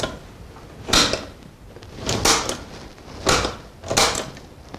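A switch on a household fuse box being flipped again and again: five sharp clicks about a second apart. The power stays off.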